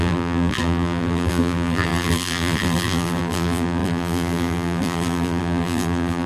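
Handling of an antique rim lock while its newly repaired privacy slide is tried: a sharp click at the start, a lighter click about half a second in, then a short scrape with another click around two and a half seconds in.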